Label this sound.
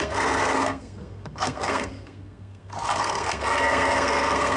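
machine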